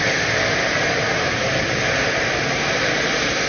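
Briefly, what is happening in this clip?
Steady, loud rushing noise of running shop machinery.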